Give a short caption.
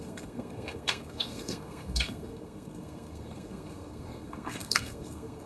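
Close-up mouth sounds of eating by hand: wet chewing, lip smacks and small clicks, scattered and irregular.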